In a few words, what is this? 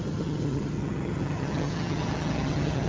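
lawn mower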